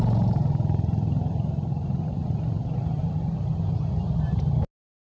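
A steady low engine rumble, like a motor vehicle running, that cuts off suddenly about five seconds in.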